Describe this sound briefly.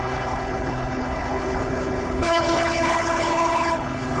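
WDP4 (EMD GT46PAC) diesel locomotive approaching at speed, its engine and rail noise growing steadily louder.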